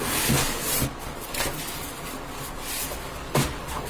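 Sheets of designer series paper being handled and lifted, a soft papery rustle, with a sharp tap about three and a half seconds in and a smaller one just before the end.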